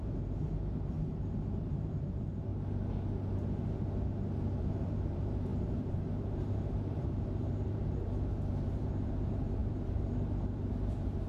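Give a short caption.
Electric suburban train running, heard from inside the carriage: a steady low hum and rumble from the wheels on the rails.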